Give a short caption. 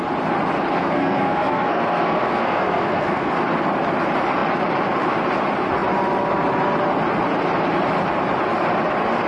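Steady rush of water and engine noise from a boat under way, an even wash that holds at one level throughout.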